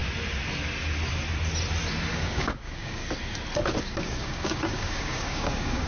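Renault Mégane Scénic's plastic wheel-arch liner being pulled and flexed by hand, with a sharp snap about three seconds in and several lighter clicks and crackles after it as the liner comes away. A steady low hum runs underneath.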